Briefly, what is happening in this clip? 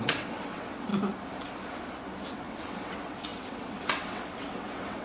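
Metal spoons clicking and scraping against ceramic plates now and then, with chewing in between, as two people eat.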